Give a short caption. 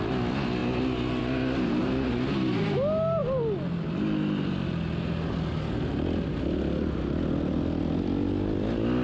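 Motocross bike engine revving up and down as it is ridden round the track.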